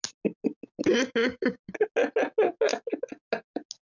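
Men's voices making quick, choppy nonsense mouth noises with no real words.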